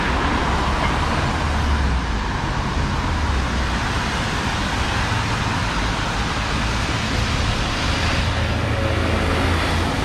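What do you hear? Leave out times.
Road traffic on a city street: cars running steadily.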